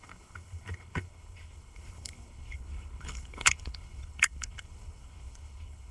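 Water sloshing against a GoPro's waterproof housing as it is dipped under a river's surface beside a kayak. Scattered clicks and knocks, two sharp ones a little past the middle, sound over a steady low rumble.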